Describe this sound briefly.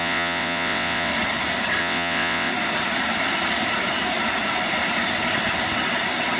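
Newag Dragon 2 (E6ACTab) electric locomotive passing at speed, hauling a long freight train of high-sided open wagons.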